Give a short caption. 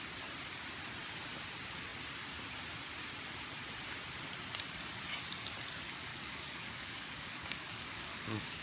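Butter sizzling steadily around pieces of oyster mushroom frying in a small metal pot on campfire coals, with a few faint pops and crackles scattered through it.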